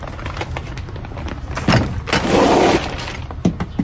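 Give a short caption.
Grocery bags being lifted from a shopping cart and loaded into a van: bags rustle, and items knock and thump as they are set down, a few sharp knocks scattered throughout, over a steady low rumble.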